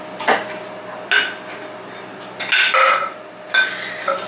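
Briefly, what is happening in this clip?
Glass and kitchenware handled at a kitchen counter.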